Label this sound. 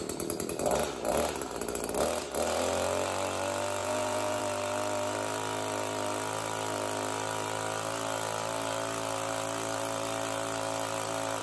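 hedge trimmer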